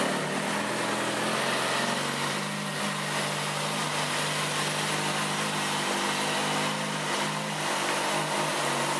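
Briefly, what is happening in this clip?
2007 Kawasaki Ninja ZX-6R's 599 cc inline-four engine idling steadily just after starting.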